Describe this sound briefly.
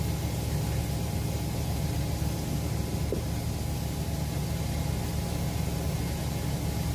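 Shoe repair finishing machine running with a steady motor hum, while a shoe's new heel and sole edge are held against its spinning wheel to finish them.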